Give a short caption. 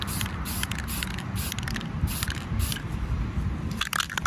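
Aerosol can of olive drab spray paint hissing in a series of short bursts.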